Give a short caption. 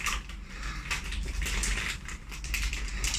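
Plastic bag crinkling and rustling as it is cut open and pulled off a small cardboard box.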